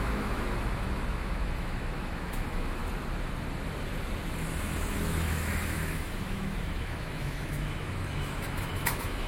Sec., Minsheng E. Rd., Songshan Dist., Taipei City - Traffic noise
29 October 2012, 15:13